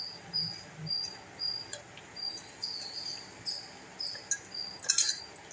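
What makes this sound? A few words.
cricket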